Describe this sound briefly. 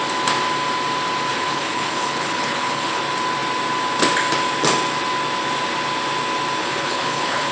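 Scattered metallic clinks and knocks as a steel crane hook and shackle are handled against stacked steel test weights.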